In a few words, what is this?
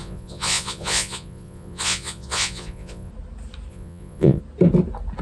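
spray bottle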